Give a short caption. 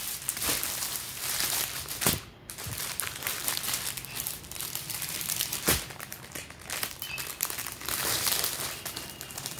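Plastic packaging crinkling and rustling as it is handled: a grey courier bag opened and folded clothes in clear plastic wrapping pulled out. The rustling is irregular, with a few sharp clicks.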